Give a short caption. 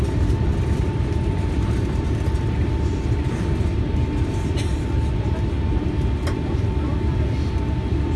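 Airbus A380 cabin noise during the takeoff roll and lift-off: a steady low rumble of engines and rushing air, with a faint steady whine.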